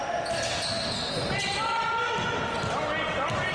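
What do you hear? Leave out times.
Basketball bouncing on an indoor court during play, with players' indistinct shouts and calls echoing in a large gym.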